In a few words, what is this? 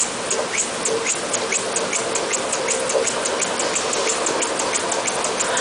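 model air engine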